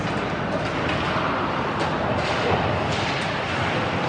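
Ice hockey rink sound: skates scraping on the ice over the steady hum of the arena, with a few sharp clacks of sticks on the puck.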